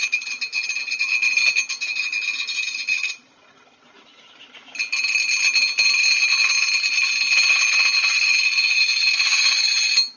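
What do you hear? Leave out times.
Steel blade grinding against a spinning sharpening wheel.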